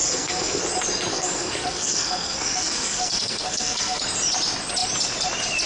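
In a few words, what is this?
bird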